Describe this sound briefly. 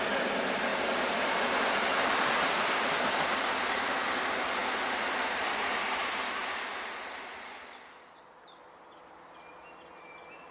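PKP Cargo ST48 diesel locomotive running light past.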